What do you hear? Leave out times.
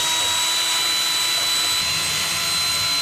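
Cordless drill with a mixing attachment stirring a pan of thick white liquid.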